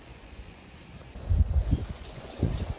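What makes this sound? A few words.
wind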